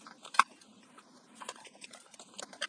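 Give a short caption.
Small clicks and knocks of a hand blender's plastic housing parts being handled and fitted together.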